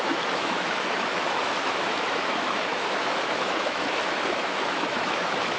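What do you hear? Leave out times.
Shallow rocky stream rushing and splashing over stones, a steady, even water noise.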